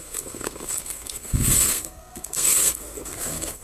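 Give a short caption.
Cardboard parcel being unwrapped by hand: plastic wrap and cardboard rustling and tearing in short, irregular bursts.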